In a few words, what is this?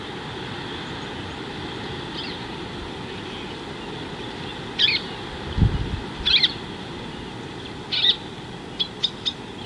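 bird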